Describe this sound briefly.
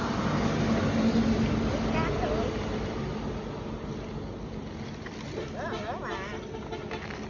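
A motor vehicle passing by.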